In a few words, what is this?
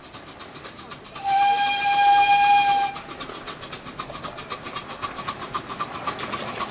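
steam locomotive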